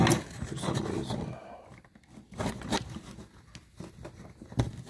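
Fumbling handling noises as a micro HDMI plug is worked at a Raspberry Pi 4's micro HDMI port: a knock right at the start, then uneven scraping and rubbing with scattered small clicks.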